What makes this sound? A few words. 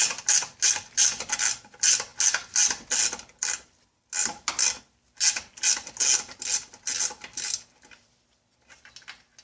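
ratchet wrench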